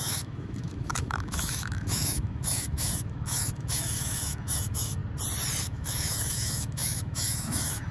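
Aerosol spray-paint can hissing in many short bursts with brief breaks between them, as paint is sprayed over a bullet-marked steel silhouette target.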